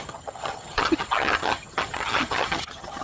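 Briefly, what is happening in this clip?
Lotus stalks snapping and leaves rustling as the plants are picked by hand: several sharp cracks among bursts of rustling.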